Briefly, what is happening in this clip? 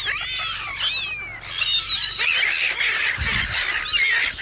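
A flock of gulls squawking as they squabble over hand-fed bread.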